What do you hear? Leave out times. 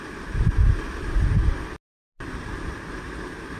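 Steady background hiss and low rumble.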